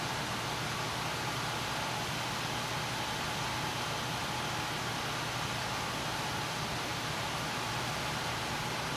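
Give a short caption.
Industrial ambience of a water processing facility.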